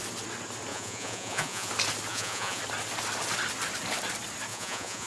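American Bully puppies playing together on gravel: paws scuffing and crunching on the stones with a few scattered ticks, and soft dog sounds from the puppies.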